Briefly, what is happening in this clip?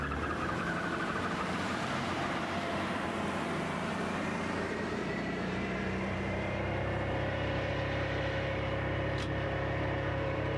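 Vermeer BC1000XL wood chipper's engine running, its speed rising and falling several times.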